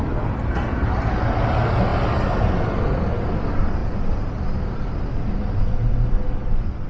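Street traffic: a passing vehicle's noise swells over a couple of seconds and fades, over a steady low rumble of road noise.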